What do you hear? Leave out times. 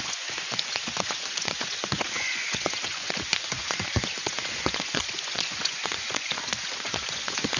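Rain falling on wet ground and puddles, an even hiss dotted with many sharp close drop hits.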